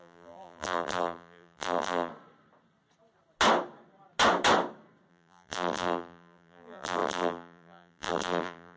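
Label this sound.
pistol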